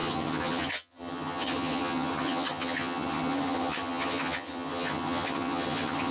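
Light clicks, ticks and rustles of packaging being handled and opened by hand, over a steady low hum. The sound cuts out completely for a moment about half a second in.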